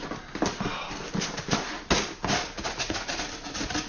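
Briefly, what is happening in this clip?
Cardboard shipping box being opened by hand.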